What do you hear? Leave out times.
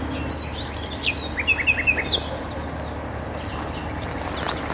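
Birds chirping over a steady low hum.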